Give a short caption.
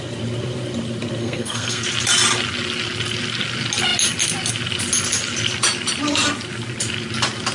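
A metal ladle stirs a simmering shrimp and fish amok curry and knocks against the pot, with clinks from a glass pot lid.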